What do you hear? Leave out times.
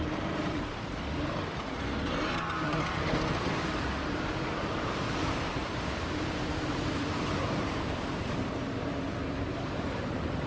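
Surf breaking and washing up a sandy beach, with the steady hum of a small speedboat's outboard motor running just offshore.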